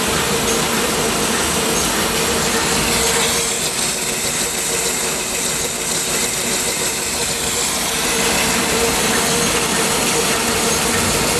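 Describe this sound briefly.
Henyue turret-rewind label slitting machine running: a steady mechanical hum with a constant tone. The label web feeds through the slitting knives and winds onto the rewind rolls.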